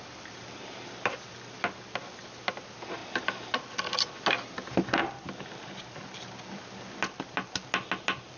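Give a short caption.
Scattered sharp clicks and light knocks of small hand tools and a plastic Loc-Line nozzle being handled while tapping the nozzle's threads.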